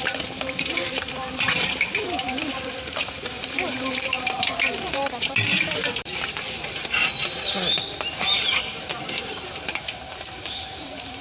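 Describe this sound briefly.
Battered chicken pieces sizzling as they deep-fry in hot oil in a wok, with a metal spoon and a slotted skimmer scraping and clinking against the pan as the pieces are turned and lifted out.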